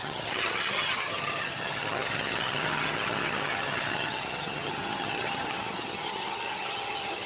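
Motor scooter engine starting about half a second in, then running steadily close by.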